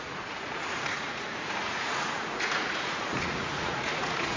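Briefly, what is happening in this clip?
Ice hockey play in an arena: steady scraping of skates on the ice, with several sharp clacks of sticks and puck.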